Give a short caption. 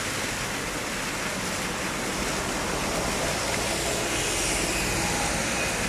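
Several fountain jets splashing down into the basin, a steady rush of falling water.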